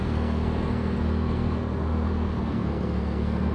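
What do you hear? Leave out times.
Go-kart engine running hard, heard from the driver's seat, its pitch rising and falling repeatedly as the kart is driven round the track.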